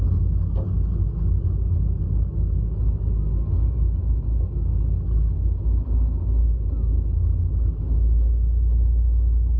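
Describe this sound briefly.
Demolition derby car's engine running loud and close, with a heavy low rumble, as the car drives across the dirt arena, heard from a camera mounted on the car.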